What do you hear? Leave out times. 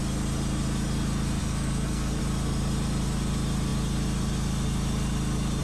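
Wood-Mizer LT15 portable sawmill running steadily.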